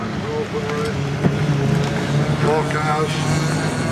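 Engines of two small autograss racing hatchbacks running hard as they race and slide through a dirt-track bend, with a public-address commentary voice over them.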